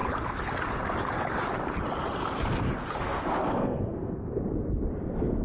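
Surf water rushing past a camera in the ocean, with wind buffeting the microphone: a hiss of spray swells about one and a half seconds in and dies away after about four, then a low rumble of water and wind builds toward the end.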